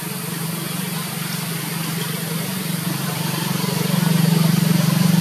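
A motor engine running steadily, a low hum that grows louder about three and a half seconds in.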